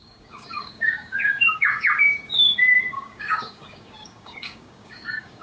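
New Zealand bellbird singing: a phrase of clear whistled notes with short, sharp clicking calls mixed in. It is loudest in the middle and trails off into fainter, scattered notes.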